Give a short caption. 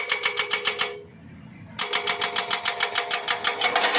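Excavator-mounted hydraulic rock breaker hammering its chisel into rock.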